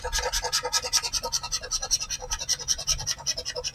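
A Florida Lottery $20 Gold Rush Legacy scratch-off ticket being scratched, a faint, quick run of rasping strokes, several a second, as the coating is rubbed off, stopping at the very end.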